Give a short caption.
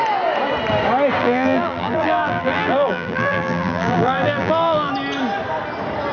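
Basketball dribbled on a hardwood gym floor during play, with voices calling out over it, in a large gym.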